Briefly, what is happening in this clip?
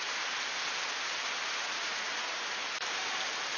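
Rain falling steadily: an even, unbroken hiss of many drops, with no single drops or thunder standing out.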